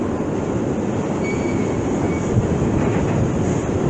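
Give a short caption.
Empty two-tier car-transporter freight wagons rolling past: a steady rumble of steel wheels on rail.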